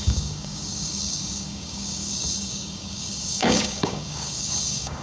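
A traditional bow is shot: one loud, sharp snap of the string about three and a half seconds in. A smaller knock follows about half a second later as the arrow strikes the 3D deer target.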